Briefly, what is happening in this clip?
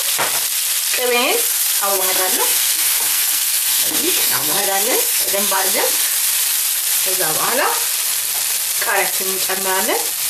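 Lamb, mushrooms and tomatoes sizzling steadily in a non-stick frying pan as the tomatoes cook down, stirred with a wooden spatula that scrapes and squeaks against the pan again and again.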